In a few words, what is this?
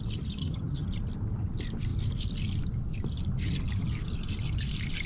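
pouring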